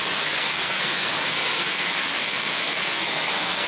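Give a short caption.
Heavy downpour: a loud, steady hiss of rain pouring onto the paved street and roofs.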